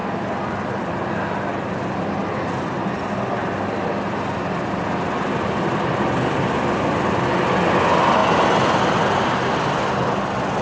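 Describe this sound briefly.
Diesel bus engines running at a bus interchange, a steady low hum.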